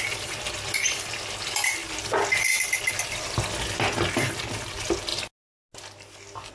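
Wooden spatula stirring and scraping in a wok as yogurt is mixed into a sizzling onion-tomato masala, with irregular scrapes and light knocks against the pan. Near the end the sound cuts out for a moment and comes back as a quieter simmer.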